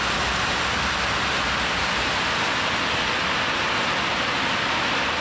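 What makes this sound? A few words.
pouring seed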